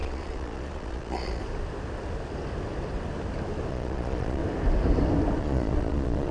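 Wind buffeting the microphone over a steady wash of rippling river water, growing a little louder about five seconds in.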